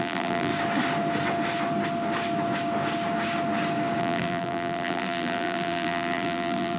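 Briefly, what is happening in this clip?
Airstream Vitesse hand dryer running: a steady motor whine over the rush of air.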